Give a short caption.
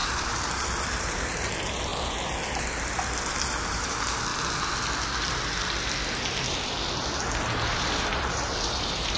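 Gentle rain falling steadily on forest leaves.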